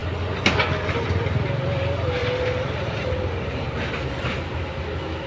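Distant heavy earthmoving machinery, a Kobelco excavator and a crawler bulldozer, with their diesel engines running steadily under a wavering whine. A sharp metallic knock comes about half a second in, and a few lighter clanks follow through the middle.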